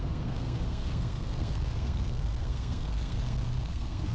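Steady road noise inside a small car at motorway speed in heavy rain: a loud low rumble from the tyres on the wet road under an even hiss of spray and rain.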